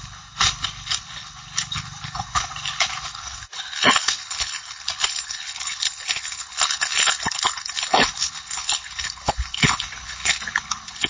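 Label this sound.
knocking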